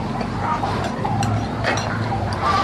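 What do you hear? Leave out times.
Scattered light clicks and clinks of spoons and plates being handled during a meal.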